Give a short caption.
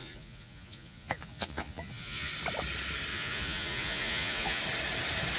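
Sliced onion frying in hot oil in a wok, sizzling loudly.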